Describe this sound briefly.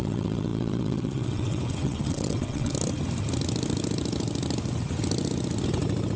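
Harley-Davidson Sportster 883's air-cooled V-twin engine running under way, its note rising and falling several times with the throttle.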